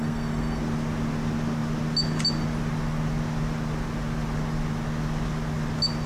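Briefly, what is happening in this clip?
Radio-control car transmitter beeping as its button is pressed.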